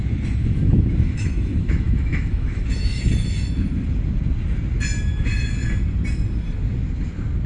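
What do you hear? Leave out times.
CSX freight train of intermodal trailers and containers rolling past with a steady low rumble. High-pitched wheel squeal comes and goes several times as the cars pass.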